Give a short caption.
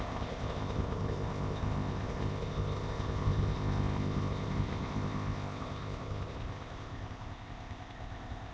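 Scania P370 Euro 6 tipper's 9-litre five-cylinder diesel engine idling steadily.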